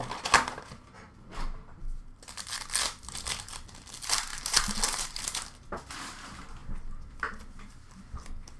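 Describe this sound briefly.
Hands tearing open a cardboard blaster box and the crinkly wrappers of hockey card packs, with repeated rustles and small clicks as the cards are handled.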